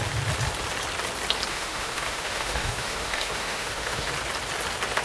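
Steady rain falling on a wet paved street: an even hiss dotted with many small drop impacts. A short falling voice-like tone comes near the end.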